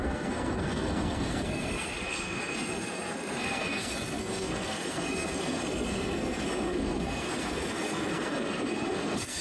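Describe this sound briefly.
Freight train's covered hoppers and tank cars rolling past, a steady rumble of steel wheels on rail.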